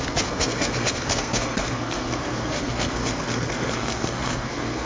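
A run of sharp, irregular clicks, a few a second, over a steady low hum.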